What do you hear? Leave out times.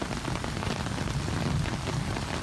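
Heavy rain pouring steadily onto a flooded street, a dense hiss of drops hitting standing water.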